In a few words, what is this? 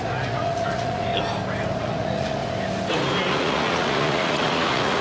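suitcase wheels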